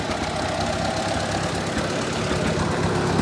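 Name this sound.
tractor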